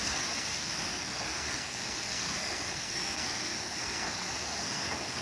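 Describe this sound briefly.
Svartifoss waterfall: a steady rush of falling water splashing into its pool.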